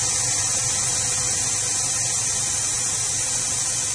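OCA bubble remover machine running just after being started, its built-in pump or compressor giving a steady motor hum with a strong high hiss of air as the chamber builds pressure to push bubbles out from under the laminated screen.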